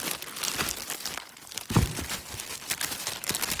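Clear plastic wrapping crinkling as it is handled and pulled off a new brake rotor, with a single thump about halfway through.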